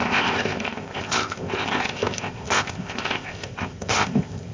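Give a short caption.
Snail shells clattering and clicking against each other in water as snails are washed.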